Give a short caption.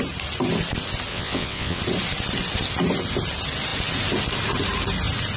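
Sliced onions sizzling as they fry in hot ghee, stirred with a wooden spatula that scrapes and knocks against the pot.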